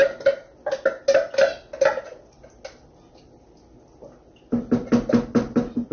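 Metal tapping and clinking against a stainless steel cooking pot as coconut milk is emptied from its can. A run of sharp, ringing taps lasts about two and a half seconds, then after a pause comes a faster run near the end.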